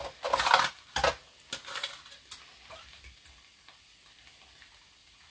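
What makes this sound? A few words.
plastic bowls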